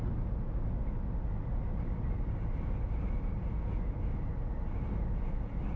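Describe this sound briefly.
Semi-truck driving steadily at highway speed, heard from inside the cab: a deep, even rumble of engine and road noise with no changes.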